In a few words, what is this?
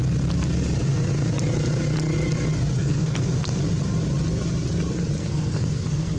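engine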